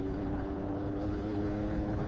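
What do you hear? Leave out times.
Enduro dirt bike engine revving up and down repeatedly as it is ridden over trail.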